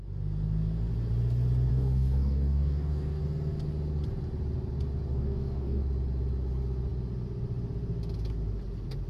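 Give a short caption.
A car's engine and road noise heard from inside the cabin while driving.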